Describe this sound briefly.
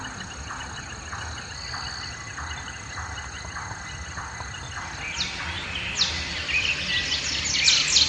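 Rainforest ambience of calling birds and insects.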